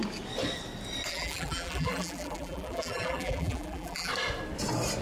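A metal spoon clinking and scraping against a stainless-steel bowl and ceramic plates while serving curry. Several separate clinks, some briefly ringing, with the sharpest about three and a half seconds in.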